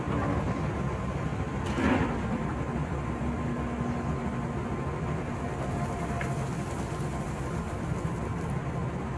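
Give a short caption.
Hitachi hydraulic excavator's diesel engine running steadily while the machine works.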